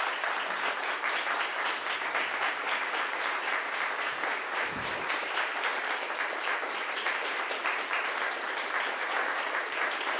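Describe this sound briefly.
Silence.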